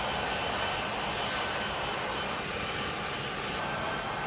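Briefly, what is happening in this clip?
A Boeing C-17 Globemaster III's four turbofan engines running as the jet taxis: a steady, loud rushing engine noise with a thin, steady whine above it.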